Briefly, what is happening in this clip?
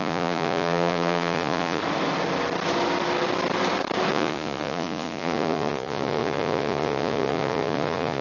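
Karosa B 732 city bus's diesel engine pulling hard uphill, heard from inside the bus: its pitch climbs slowly and steadily.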